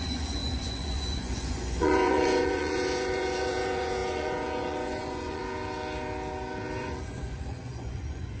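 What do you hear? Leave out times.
Norfolk Southern GE ES40DC diesel locomotive passing.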